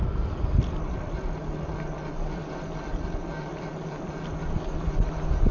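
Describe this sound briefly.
Wind buffeting the microphone of a handlebar camera on a moving bicycle.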